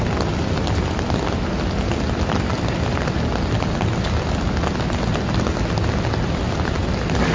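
Rain falling steadily on wet street paving: a dense, even hiss flecked with the patter of single drops, over a low rumble.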